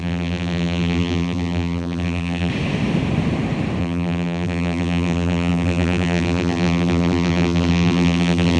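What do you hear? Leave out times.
Sampled recordings of ocean waves crashing, layered into a continuous wash of surf with several overlapping swells.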